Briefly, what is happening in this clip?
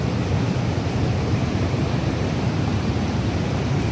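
River water rushing over rocky cascades and small waterfalls.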